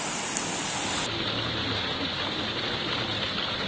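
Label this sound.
stream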